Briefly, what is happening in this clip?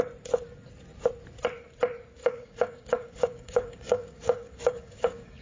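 Large kitchen knife chopping on a wooden cutting board.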